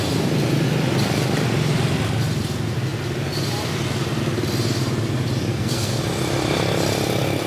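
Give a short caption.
Motorbike street traffic: several small scooter and motorcycle engines running as they pass along the road, in a steady, continuous din.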